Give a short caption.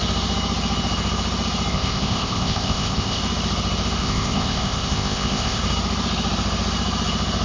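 Sawmill band saw running steadily as its vertical blade rips lengthwise through a thick jackfruit-wood plank: a constant machine drone with steady high tones.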